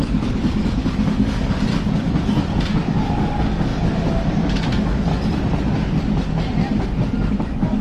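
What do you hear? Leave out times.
Passenger express train running, heard from on board: a steady low rumble with the wheels clattering over the rail joints.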